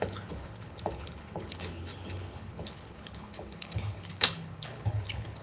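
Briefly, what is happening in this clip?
Close-up eating sounds of rice being eaten by hand from metal plates: wet squishing and chewing with scattered small clicks and light taps of fingers on the plates.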